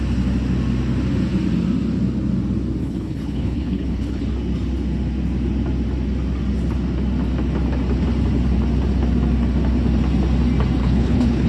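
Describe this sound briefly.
Sany SY80 excavator's diesel engine running steadily while it works, with a few sharp cracks along the way.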